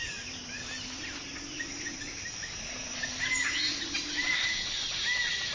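Forest ambience: a steady high insect buzz with short, repeated bird chirps that come more often in the second half, and a faint low drone twice.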